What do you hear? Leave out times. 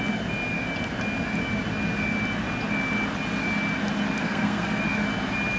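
Reversing alarm beeping steadily, a high repeating tone, as a Scania 6×4 tractor unit backs a loaded multi-axle trailer. Its diesel engine runs low and steady underneath.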